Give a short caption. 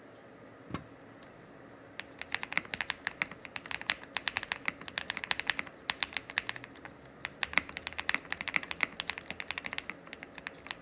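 Typing on a Tiger80 Lite mechanical keyboard fitted with lubed KTT Chalk switches.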